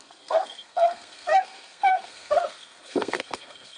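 Hunting dogs barking in short, high yelps, about two a second, baying a wild boar they have brought to a stand. A rougher, noisier burst comes a little past three seconds in.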